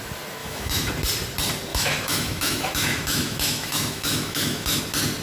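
Hand hammer striking a masonry wall in a steady rhythm, about three blows a second, starting about a second in.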